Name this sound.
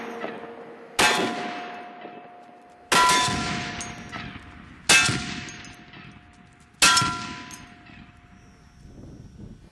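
rifle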